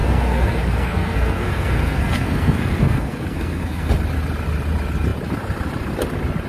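A motor vehicle engine running at idle amid street traffic, a low steady rumble. A few short sharp knocks and clicks come through in the middle.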